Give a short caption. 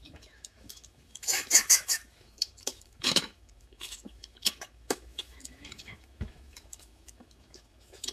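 Red snow crab shells and legs being cracked and picked apart by hand at the table, with irregular sharp cracks and clicks and a few louder crunches.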